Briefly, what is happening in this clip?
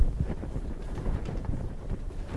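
A chalkboard being wiped with a felt eraser: continuous rubbing and scrubbing.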